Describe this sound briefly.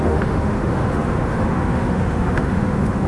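Steady low rumble of wind on the microphone.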